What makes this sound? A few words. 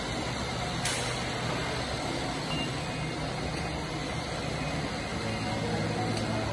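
room ambience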